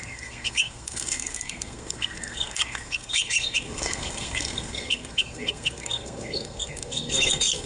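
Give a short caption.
House finches at a seed feeder: several short bursts of rapid chirping chatter and wing flutter.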